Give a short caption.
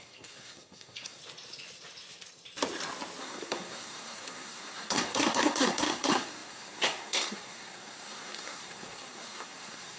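Cooking pots, lids and utensils clinking and knocking on a gas stove.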